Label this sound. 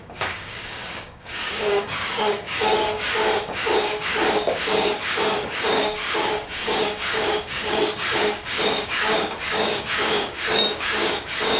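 hand pump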